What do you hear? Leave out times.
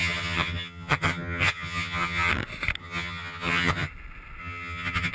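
Wind rushing over a paraglider pilot's camera microphone in flight. It starts low and steady.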